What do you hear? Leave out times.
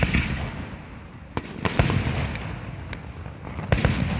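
Aerial firework shells bursting.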